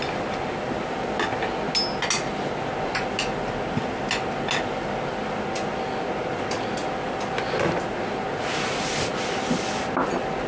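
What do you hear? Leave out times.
Wooden chopsticks and a small ceramic bowl clicking and knocking on a wooden cutting board, a dozen or so light knocks at uneven intervals.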